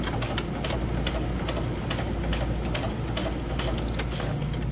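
Domestic sewing machine stitching slowly and steadily, each needle stroke a light tick, about three to four a second, with a louder click near the end.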